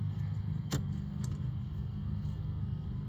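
2024 Jeep Wrangler JL's engine idling steadily, heard inside the cab. A sharp click about half a second in, and a lighter one half a second later, as the radio mount's socket is fitted over the dash ball.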